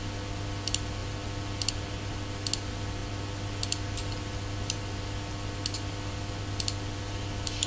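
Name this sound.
computer mouse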